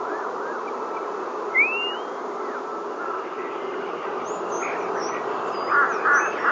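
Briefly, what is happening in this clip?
European starlings whistling and chirping.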